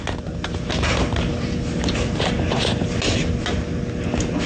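A metal spoon scraping and tapping in a large mixing bowl and against a glass cup while thick fruit yogurt is spooned out: a scatter of small, irregular clicks and scrapes.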